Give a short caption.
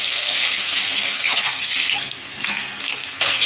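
Hot oil sizzling in a steel wok as whole boiled eggs coated in turmeric fry, with a few knocks of a spoon against the pan. The sizzle comes in two long stretches, each starting and stopping abruptly.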